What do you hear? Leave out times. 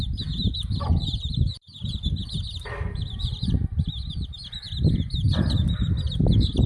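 Young chicks cheeping continuously in a high chorus as they feed.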